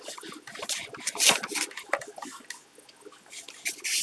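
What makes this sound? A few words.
whiteboard eraser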